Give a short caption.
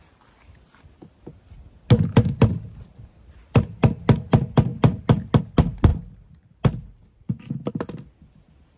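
Hammer blows knocking on wood at a wooden workbench: a few single strikes.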